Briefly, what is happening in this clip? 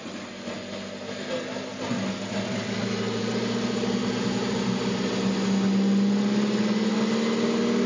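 Alfa Romeo 4C's 1750 TBI turbocharged four-cylinder engine heard at its exhaust tips. It runs at a fast idle.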